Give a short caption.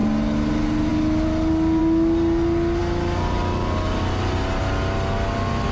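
A Jaguar XJS race car's worked V12 engine, heard from inside the cockpit while lapping hard. The revs climb in two long pulls and drop back in between as the car slows for corners.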